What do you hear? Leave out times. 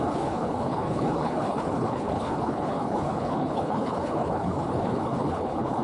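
Steady low rumble of outdoor background noise, with no gull calling.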